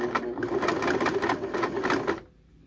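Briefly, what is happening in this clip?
Electric household sewing machine stitching through cotton rope, running in three short bursts with brief stops between them as the rope coil is turned.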